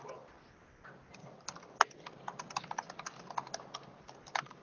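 Computer keyboard being typed on, quiet irregular key clicks that come faster from about a second in.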